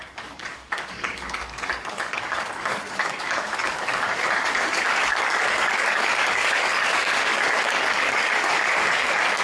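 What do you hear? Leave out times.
Audience applause.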